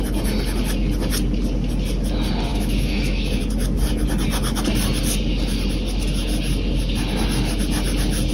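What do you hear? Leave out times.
Pencil shading on paper: a faint, steady scratching of the lead as shadows are laid in, with a couple of light ticks.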